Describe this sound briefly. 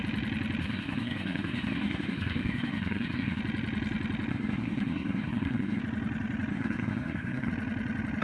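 A boat's engine running steadily.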